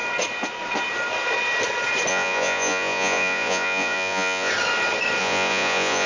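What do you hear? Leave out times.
A diesel-hauled suburban passenger train passes close by.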